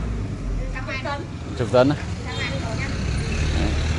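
A vehicle engine running steadily nearby, a low even hum.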